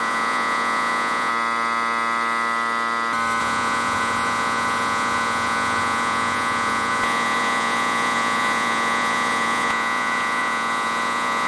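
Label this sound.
electrical hum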